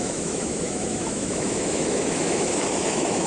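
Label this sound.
ocean surf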